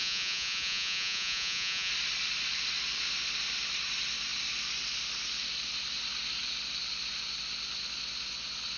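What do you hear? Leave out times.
Effervescent vitamin C tablet fizzing as it dissolves in a glass of water: a steady hiss of bursting bubbles.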